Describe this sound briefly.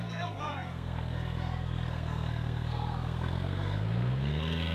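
Off-road 4x4's engine working hard under load as the vehicle climbs out of a steep sand trench: revs held.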